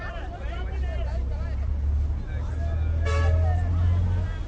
Yaba Bus Park - Yaba Bus Park (LagosSounscape)